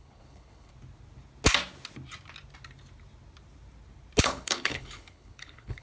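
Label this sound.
toy gun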